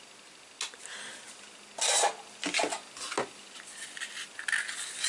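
Red-handled craft scissors handled and cutting ribbon: a sharp click about half a second in, then a few short snips and clicks, the loudest about two seconds in.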